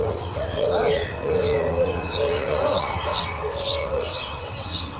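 Birds calling faintly: a string of short, high chirps over a series of low, even notes about half a second long, repeated one after another.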